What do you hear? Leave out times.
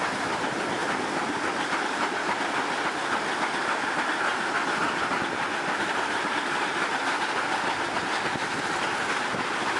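Long rake of empty steel sugar cane bins on a narrow-gauge cane tramway rolling past, with a steady clatter of wheels over the rails.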